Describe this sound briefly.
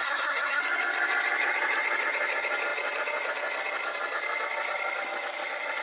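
Gauge 1 model train, an MTH Erie Triplex steam locomotive hauling freight cars, running on garden track with a steady mechanical rolling clatter of wheels and drive.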